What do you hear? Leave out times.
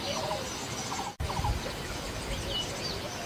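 Several wild birds calling in the tree canopy.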